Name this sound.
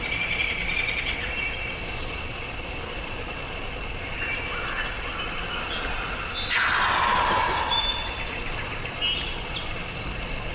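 wild turkey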